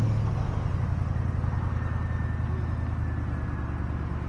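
1998 Ford Explorer's 5.0-litre V8 idling just after starting: a steady low running sound, loudest at first, that settles a little lower over the first seconds.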